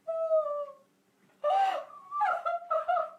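A woman crying with emotion: a high, drawn-out wail, then several louder sobbing cries, tearful and close to laughter.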